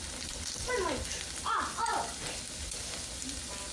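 Diced char siu pork sizzling in a cast iron skillet, with sharp clicks of a metal spoon against a small glass bowl as cornstarch is stirred into water. A short voice sounds in the background twice, about one and two seconds in.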